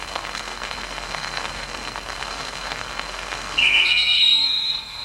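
Referees' whistles blowing the play dead after a tackle, about three and a half seconds in: a short warbling blast and a higher steady tone held for over a second, overlapping. Under it a steady background hiss, with a brief shout just after the start.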